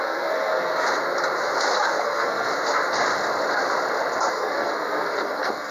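Inside a JR West 213-series electric train car as it starts moving slowly again: a steady noise in the cabin, with a brief tone near the start and a few sharp clicks later on.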